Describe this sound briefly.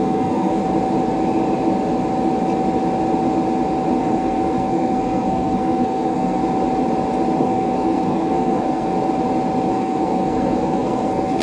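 An electric motor running steadily with a constant whine and hum.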